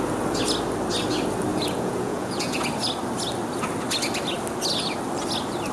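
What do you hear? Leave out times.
Small songbirds chirping and tweeting in short, scattered calls, many overlapping throughout, over a steady low rush of background noise.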